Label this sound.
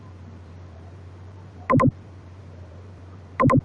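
mouse click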